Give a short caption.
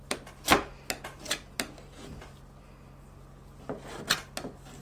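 Steel putty knife scraping and clicking against window glass and the wooden sash in short strokes while trimming glazing putty, in two runs of strokes.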